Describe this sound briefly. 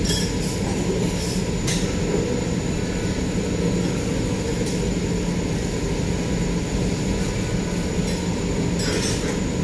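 Steady rumble of a teppanyaki grill station.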